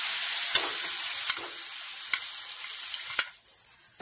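Hot masala in ghee and coconut oil sizzling loudly as cooked mutton and its cooking water are poured into the pan, with a few sharp clicks of the spatula against the pan. The sizzle dies down about three and a half seconds in.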